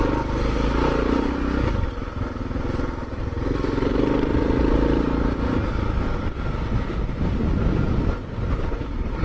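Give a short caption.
Dirt bike engine running under way over a rough, rutted dirt track, its revs rising and falling as the rider works the throttle.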